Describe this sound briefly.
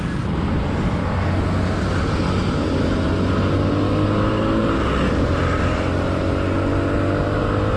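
Yamaha Sniper 150's single-cylinder four-stroke engine running under load on an uphill climb, held at high revs.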